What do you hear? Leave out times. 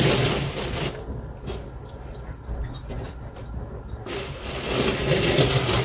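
Car wash spray water drumming on the windshield and body, heard from inside the car's cabin.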